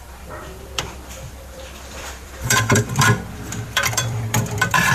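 Hand mixing chicken pieces into a thick curd-and-spice marinade on a ceramic plate. It is quiet at first, then from about two and a half seconds in comes a run of sharp clicks and taps against the plate.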